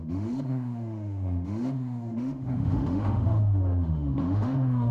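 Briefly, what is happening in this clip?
Honda Civic RS Turbo's 1.5-litre turbocharged four-cylinder free-revved over and over through an aftermarket quad-tip exhaust.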